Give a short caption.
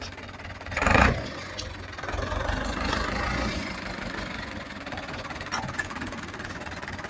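Zetor tractor's diesel engine running.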